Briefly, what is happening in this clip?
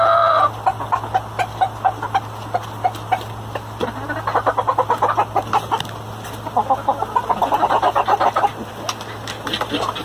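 Hens and roosters clucking in a string of short, rapid, rattling bursts.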